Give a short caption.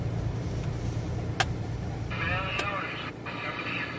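Semi truck's diesel engine drone and road noise heard from inside the cab on a gravel road, with scattered sharp clicks and rattles.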